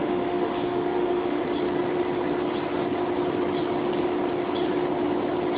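Room tone: a steady low hiss with a faint constant hum, and no distinct sounds.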